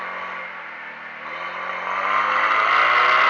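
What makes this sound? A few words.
fire pump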